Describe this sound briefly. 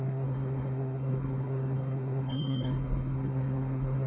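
Inside a General Elevator hydraulic passenger car: a steady electrical hum at one low pitch throughout.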